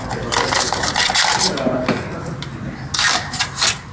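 Cardboard iPhone box and its inner tray being handled as the contents are lifted out: irregular rustling and scraping with a few sharp clicks near the end.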